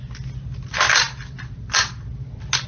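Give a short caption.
Sharp clacks of a rifle and gear being handled.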